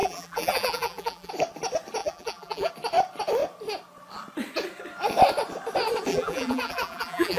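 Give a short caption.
An infant laughing hard, in short repeated bursts of laughter with brief pauses between them.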